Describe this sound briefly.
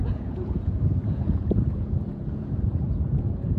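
Shallow sea water sloshing and lapping around a phone held at the surface, with wind buffeting the microphone; the sound is uneven, with frequent low, irregular splashes and knocks.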